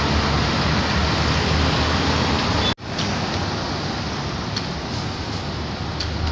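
Steady road traffic on a busy city street: an even hiss of passing vehicles over a low engine rumble that grows toward the end as vehicles approach. The sound breaks off for an instant about a third of the way in.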